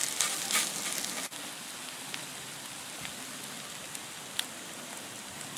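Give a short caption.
Scrambled eggs sizzling in a small cast iron frying pan over a twig stove.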